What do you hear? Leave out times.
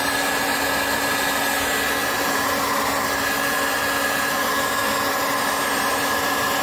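Electric heat gun running steadily, a rush of blown air over a steady motor hum, as it shrinks heat-shrink tubing over soldered wire joints.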